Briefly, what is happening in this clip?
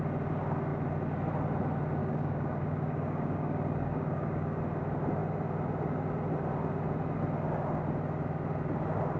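Yamaha Venture touring motorcycle's engine running steadily at cruising speed through its stock mufflers, mixed with wind and road noise.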